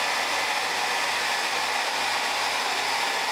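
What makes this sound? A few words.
hair dryer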